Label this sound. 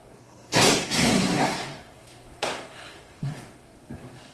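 cordless driver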